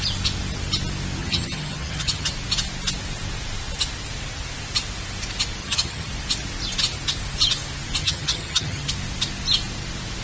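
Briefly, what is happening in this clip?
Small birds chirping over and over, short high chirps scattered throughout, over a steady low hum.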